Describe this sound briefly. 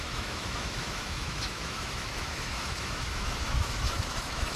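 A baitcasting reel being cranked as a buzzbait is retrieved across the water, under a steady hiss and low rumble of wind on the microphone.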